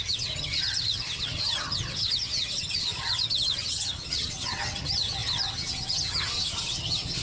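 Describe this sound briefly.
A dense chorus of many small caged songbirds chirping and twittering at once, with lower calls scattered through, over a low steady background rumble.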